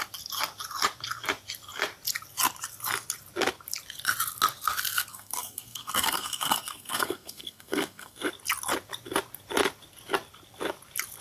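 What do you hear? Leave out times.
Someone chewing small pieces of kitchen sponge close to the microphone.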